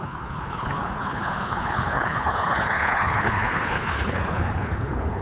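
A car passing by on the road: a rushing tyre-and-engine noise that swells to a peak about two and a half to three and a half seconds in, then fades.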